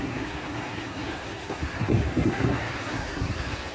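Wind buffeting the microphone: a steady rushing noise with an uneven low rumble and a stronger gust about two seconds in.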